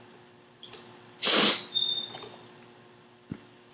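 A man's short, sharp breath through the nose about one and a half seconds in, followed by a few softer breaths, with a couple of faint clicks.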